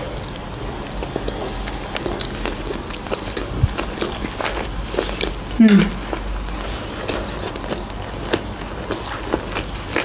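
A person chewing a mouthful of sushi roll, with many soft wet mouth clicks. About five and a half seconds in there is one short hummed vocal sound.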